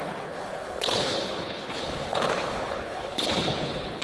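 Skateboard rolling on a concrete floor, with sharp board clacks about a second in, again a little past two seconds, and a close pair near the end.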